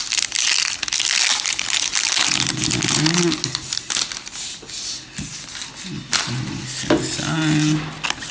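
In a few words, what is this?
card pack wrapper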